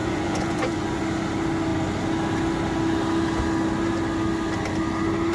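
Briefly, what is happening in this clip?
New Holland TM 190 tractor's six-cylinder diesel engine running steadily under heavy load, pulling a subsoiler through dry ground.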